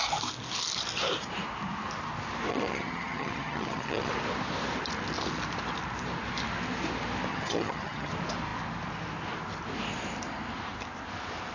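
Hands scooping loose peat-and-perlite potting mix into small plastic pots and firming mint cuttings in: soft crunching and rustling of the soil with small scattered ticks, over a steady background hiss.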